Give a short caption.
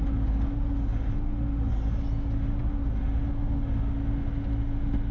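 Bobcat E42 mini excavator's diesel engine running steadily at a constant pitch, with a held hum over a deep low drone.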